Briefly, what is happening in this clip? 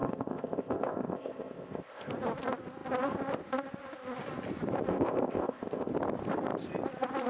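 Honeybees buzzing around an opened hive as its comb frames are worked: a dense, continuous hum with several louder, wavering buzzes rising out of it.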